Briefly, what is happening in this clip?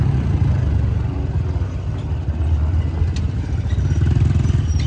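Small dirt bike engines running at low throttle with a steady low pulsing as the bikes roll down a concrete waterslide channel.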